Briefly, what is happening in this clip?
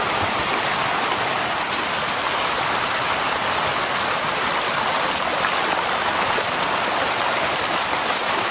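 Muddy floodwater rushing down a stony track, a steady loud rush of churning water.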